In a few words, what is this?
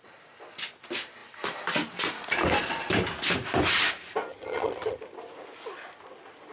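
knocking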